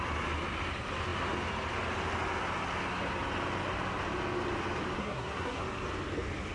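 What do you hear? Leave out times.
A truck's engine running as it drives along the road, with steady road noise.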